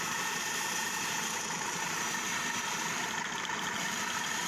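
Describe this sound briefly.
Motor-driven lapidary polishing wheel running steadily while turquoise stones are pressed against it to finish their polish.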